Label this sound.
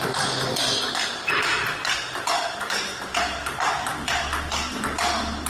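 table tennis ball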